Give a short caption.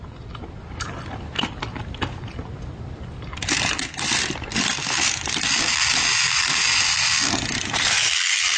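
Toy trains running and clattering, with rapid ratcheting clicks from their gears and wheels as two trains pull against each other in a tug of war.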